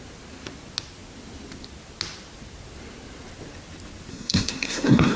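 Small sharp clicks of a tiny screwdriver prying at the plastic insert of a Surefire flashlight tail cap: two single clicks, then a quick run of clicks and knocks about four and a half seconds in as the screwdriver and parts are handled and set down on the wooden workbench.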